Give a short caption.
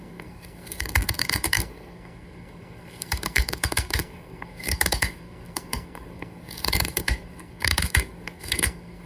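Mora 106 carving knife slicing shavings from a green oak spoon blank.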